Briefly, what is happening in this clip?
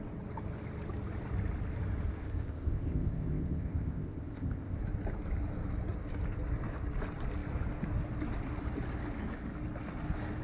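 Wind buffeting the microphone and sea waves washing against the boulders of a rock breakwater.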